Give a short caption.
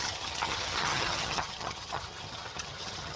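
Spaghetti in tomato sauce sizzling in a stainless steel pan as it is stirred and tossed, with scattered clicks.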